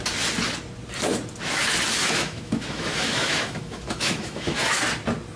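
A cardboard retail box being opened by hand: repeated scraping and rustling of cardboard, with a few sharp clicks between.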